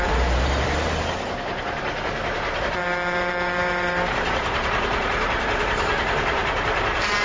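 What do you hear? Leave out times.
Truck horn sounding over a continuous engine noise.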